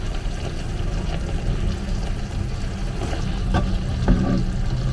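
Metal ladle scooping pork stew out of a pan and onto a plate, with two sharp clinks against the pan about three and a half and four seconds in, over a steady hiss.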